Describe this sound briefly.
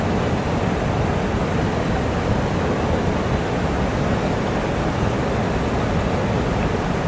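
Steady rush of flowing river water, an even wash with no breaks.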